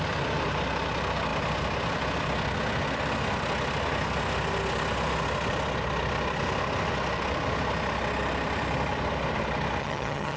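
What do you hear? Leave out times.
Cummins M11 six-cylinder turbo diesel of a Freightliner FLS112 truck running steadily as the truck drives.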